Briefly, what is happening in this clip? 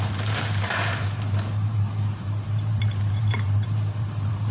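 Steady low hum, with a few faint clicks and light clinks scattered through it.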